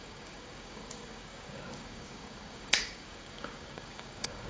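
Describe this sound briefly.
Folding steel multi-tool being worked by hand.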